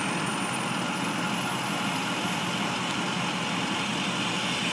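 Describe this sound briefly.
Medical helicopter's turbine engines running up on the helipad before lift-off.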